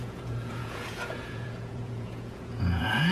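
A steady low hum, then a man's brief wordless voiced sound, rising in pitch, near the end. No distinct knife or chopping sounds stand out.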